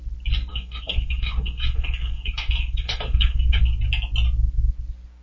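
Rapid, irregular light clicking over a steady low hum. The clicking stops about four and a half seconds in, leaving only the hum.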